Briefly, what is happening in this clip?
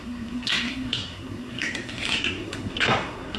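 Boiled crawfish being cracked and peeled by hand close to the microphone: a quick, irregular series of sharp cracks and snaps of shell, over a faint steady low hum.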